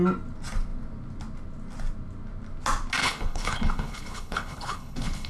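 A sealed hockey card box being opened and packs handled: rustling and tearing of wrapper and cardboard, with two sharp crackles a little over two and a half seconds in.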